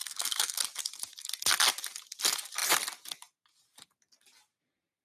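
Plastic baseball card pack wrapper being torn open and crinkled: a dense crackling for about three seconds, then a few faint rustles.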